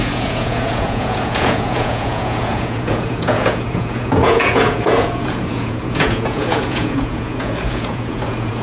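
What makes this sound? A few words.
kitchen cooking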